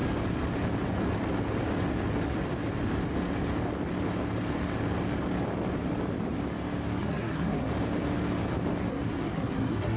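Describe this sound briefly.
Mud Buddy HDR 5000 50 hp surface-drive mud motor with a Stainless Works exhaust, turning a two-blade Backwaters Big Blade 10-pitch prop.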